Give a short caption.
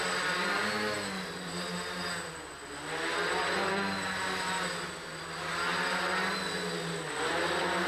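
RotorBits quadcopter's motors and propellers buzzing in flight, the pitch drifting up and down with throttle as it manoeuvres.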